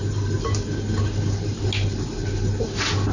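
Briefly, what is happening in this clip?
Scattered light knocks and clicks of hands and chicken drumsticks against a glass mixing bowl while the pieces are dredged in flour.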